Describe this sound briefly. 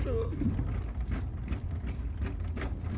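Handling noise while shopping: a stream of small clicks and knocks over a steady low rumble.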